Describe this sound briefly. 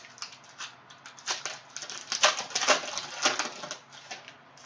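A Panini Prizm basketball cello pack's plastic wrapper crinkles as it is torn open and the cards are pulled out. It comes as rapid crackling in two spells.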